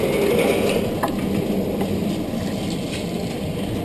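Steady mechanical rattling and ticking, with one sharper click a little over a second in.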